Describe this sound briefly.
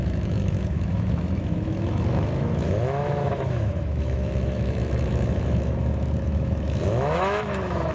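Gen 2 Kawasaki ZX-10R's 998 cc inline-four sport-bike engine on a drag strip launch.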